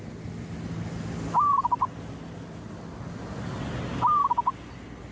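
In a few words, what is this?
zebra dove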